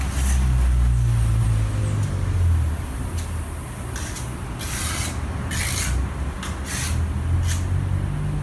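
About half a dozen short, hissing scrapes of a hand tool being rubbed or scraped, starting about three and a half seconds in, over a steady low rumble.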